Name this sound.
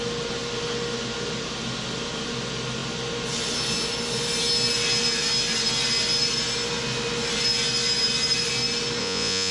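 table saw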